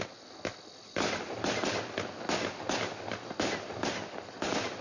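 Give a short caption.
A Piromax Q-max 60 firework cake firing its 60 shots of 20 mm: a rapid, continuous string of launches and bursts, with a few short lulls.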